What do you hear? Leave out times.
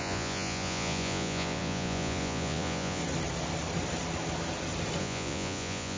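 Ride-on miniature class 31 locomotive running along the line, heard from its cab: a steady mix of engine and running noise.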